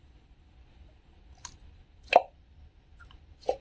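A squishy foam toy carrot being gripped and squeezed in the hand, giving a few short pops, the loudest about two and a half seconds in.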